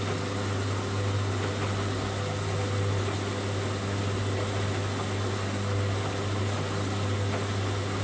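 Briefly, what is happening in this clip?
Hoover front-loading washing machine turning its drum slowly with a wet load of towels.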